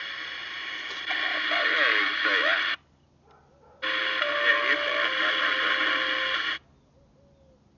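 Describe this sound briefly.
Vintage EF Johnson Messenger 123 CB radio receiving: other operators' voices come through its speaker, thin and narrow, over a steady static hiss in several transmissions.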